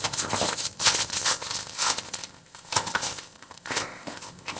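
Foil trading-card packs being torn open and crinkled by hand, heard as a string of irregular, short crinkles and rips.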